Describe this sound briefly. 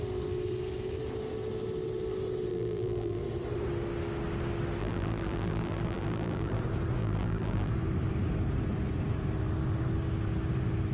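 FPV racing quadcopter's four brushless motors (Eachine 2507 1800kv) and propellers whining in flight, heard from the quad's onboard camera.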